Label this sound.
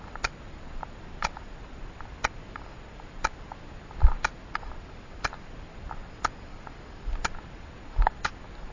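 clicking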